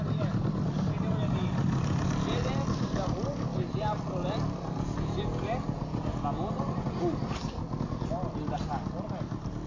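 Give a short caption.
Several trials motorcycles idling together, a steady low engine note, with indistinct voices over them.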